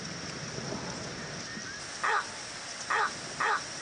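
Little egret giving three short, harsh calls, a little over two seconds in, the last two close together. A faint, steady, high-pitched background tone runs throughout.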